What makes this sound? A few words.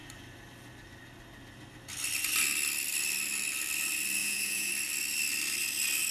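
saw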